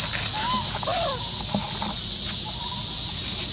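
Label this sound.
outdoor ambience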